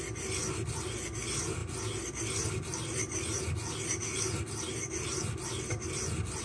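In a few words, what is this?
sharpening stone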